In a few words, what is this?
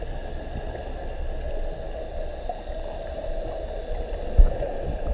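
underwater noise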